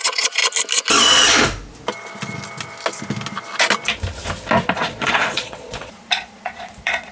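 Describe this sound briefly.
Scattered light clicks and knocks of wooden furniture panels and metal cabinet hinges being handled and fitted.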